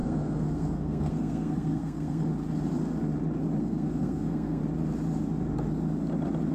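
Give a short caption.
Engine of a Husky motorized towing unit (motor-dog) running steadily while it tows over snow.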